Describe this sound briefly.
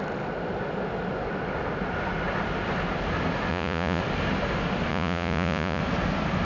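Long container freight train rolling past.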